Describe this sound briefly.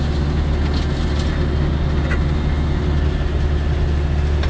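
Yanmar YH7140 combine harvester running steadily while harvesting rice, heard from inside the cab: a loud, even drone of engine and threshing machinery with a deep hum and a few scattered clicks.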